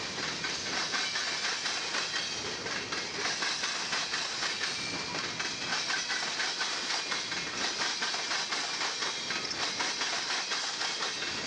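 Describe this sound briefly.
Freight cars of a BNSF manifest train, covered hoppers and tank cars, rolling past close by. Their steel wheels make a steady clickety-clack over the rail joints, with a hiss of wheel on rail.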